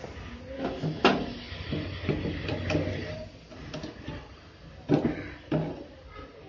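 Knocks and clunks of a metal Usha sewing machine head being set down and settled into its wooden table, several sharp knocks a second or so apart, the loudest about a second in.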